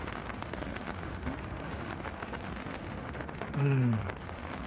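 Steady rushing noise of heavy surf breaking against sea cliffs, with a fine clicking patter on top like rain. About three and a half seconds in, a person's voice briefly cuts in with a short falling sound, the loudest moment.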